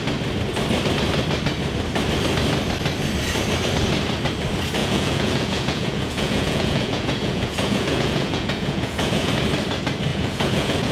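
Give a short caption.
Loaded coal hopper cars of a freight train rolling past steadily, their wheels clattering as they cross the rail diamonds.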